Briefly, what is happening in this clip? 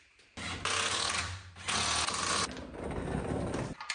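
Power impact wrench hammering in several bursts.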